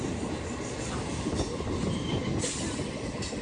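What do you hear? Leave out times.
Two EMU local trains running along the platform on parallel tracks: a steady, loud rumble and clatter of steel wheels on the rails.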